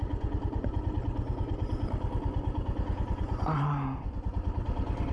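Royal Enfield Himalayan's 411 cc single-cylinder engine running at low revs with an even thumping beat as the bike rolls slowly at walking pace. A brief louder noise cuts in about three and a half seconds in.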